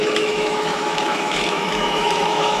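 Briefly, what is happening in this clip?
LGB G-scale model electric locomotive running past with its goods train: a faint, steady whine from its motor and gearing over light rolling noise from the wheels on the track.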